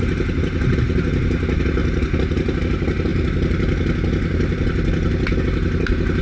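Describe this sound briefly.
An engine idling steadily at an unchanging speed.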